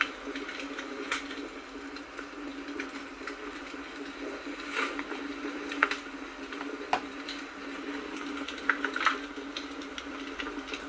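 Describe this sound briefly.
Wood fire crackling: a steady hiss with scattered sharp pops from the burning logs.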